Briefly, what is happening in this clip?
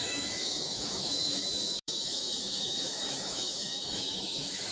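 Corded electric polisher fitted with a sanding disc, running as a rotary sander and grinding against the painted steel side of an old metal cabinet, stripping the paint: a steady high motor whine over a rough scraping noise.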